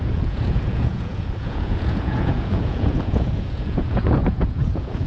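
Strong wind buffeting the microphone, a steady low rumble, with choppy water splashing around the small boat and a few louder splashes about three and a half seconds in.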